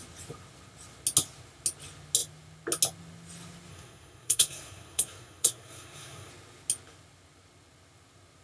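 Computer mouse buttons clicking, about ten sharp clicks, some in quick pairs like double-clicks, over the first seven seconds, then stopping.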